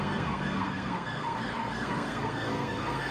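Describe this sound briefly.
London emergency vehicle sirens in traffic.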